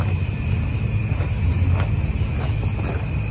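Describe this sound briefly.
Crickets chirping steadily over a low, constant hum.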